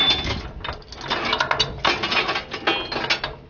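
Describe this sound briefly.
Steel transport chains and chain binders being unhooked and dropped into a trailer's chain box, clanking and rattling throughout.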